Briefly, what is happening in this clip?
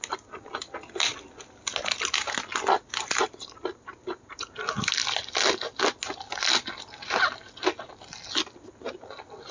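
Close-miked mukbang chewing: a person eating rice and side dishes by hand, with wet chewing and sharp crunching bites of raw lettuce and other fresh vegetables.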